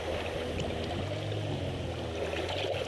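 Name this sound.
sea waves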